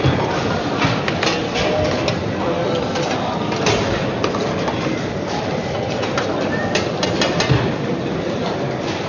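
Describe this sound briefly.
Metal serving spoons and ladles clinking and clattering against stainless-steel serving trays, in frequent irregular knocks over an indistinct hubbub of voices.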